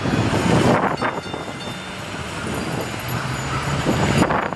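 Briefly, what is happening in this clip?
PCC streetcar rolling past on the rails, with a run of clunks and clicks from the wheels and track.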